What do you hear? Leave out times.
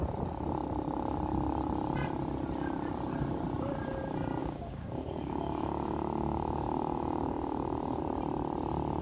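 Motorcycle engine running steadily under way, heard from the rider's seat.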